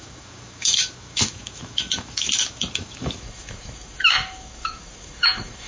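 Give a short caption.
Zippo lighter being flicked open, struck and lit, and snapped shut: a series of sharp metallic clicks and clinks, some with a brief ring.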